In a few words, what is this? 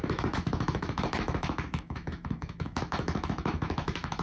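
hand pats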